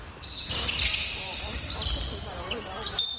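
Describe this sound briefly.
Basketball game in an echoing sports hall: the ball bouncing on the hardwood court and players' voices calling out.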